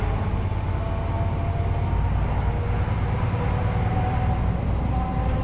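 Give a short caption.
Truck's diesel engine running under way, heard inside the cab: a steady low rumble with a drone that slowly rises and falls in pitch, over road noise.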